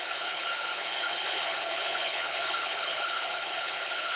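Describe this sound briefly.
Scattered light scratching and small knocks of pencil and hands working on a ram's horn.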